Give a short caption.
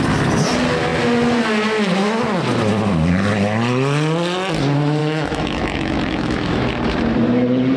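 Rally car engines revving hard as cars go through corners, one after another: the revs climb in steps through the gear changes, fall away under braking and rise again on the way out.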